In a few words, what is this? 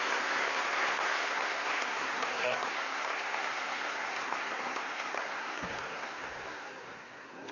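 applause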